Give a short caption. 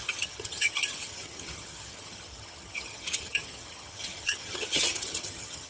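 Carving knife slicing small shavings from a butternut figure: short crisp cuts and scrapes coming in little clusters with pauses between.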